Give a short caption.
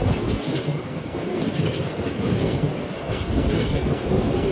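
Freight train wagons rolling past, their wheels clattering over the rail joints in a steady, regular rhythm with a continuous rumble.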